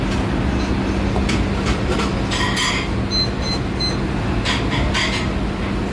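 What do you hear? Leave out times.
Steady machine hum, like a kitchen ventilation or refrigeration unit, with scattered light knocks and clicks of a knife and hands working a fish on a plastic cutting board.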